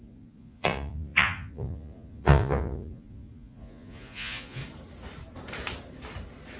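A pool shot. About half a second in, the cue tip knocks the cue ball. Half a second later comes a sharp, ringing click of ball on ball, then a louder, deeper thud about a second after that, followed by faint brushing sounds.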